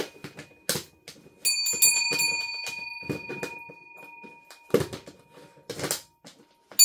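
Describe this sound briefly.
Brass singing bowl struck about a dozen times at uneven intervals.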